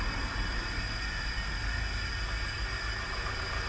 Sandėlių g., Kaunas, Lithuania - Large gas box
Combined stereo field and dual contact microphone recording of a big industrial gas pipe box. Steady hum of gas + cars driving nearby. Recorded with ZOOM H5.